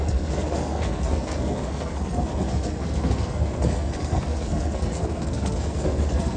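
Steady low rumble of the fishing boat's engine with water rushing along the hull, and scattered light knocks and clicks.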